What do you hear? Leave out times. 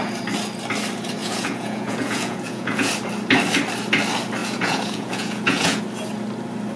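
Kitchen knife cutting a mahi mahi fillet on a plastic cutting board.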